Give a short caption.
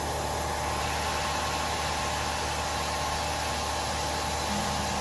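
CNC-converted G0704 milling machine cutting holes in an aluminium extrusion: the spindle runs steadily under flood coolant spray, with a low hum that comes and goes several times as the machine moves.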